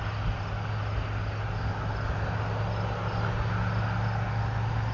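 Steady low diesel engine hum, with insects chirping faintly in an even rhythm.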